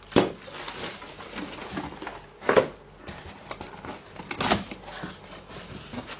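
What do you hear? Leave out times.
Clear plastic packaging crinkling and cardboard boxes rustling and knocking as a boxed part is unwrapped by hand, in irregular bursts with sharp clicks.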